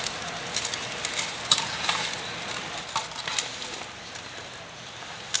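A spoon stirring raw mango pieces into coarse, dry pickle masala in a stainless steel bowl: a soft gritty rustle with scattered light clicks of the spoon against the steel.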